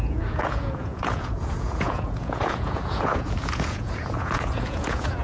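Footsteps crunching on gritty sandstone and loose rock at a steady walking pace, about eight steps, faint over a low steady rumble.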